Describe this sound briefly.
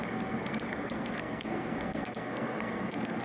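Small, irregular metallic clicks and scratches of a homemade underwire pick working the pin stack of a Master Lock Magnum padlock held under tension by a wire lever.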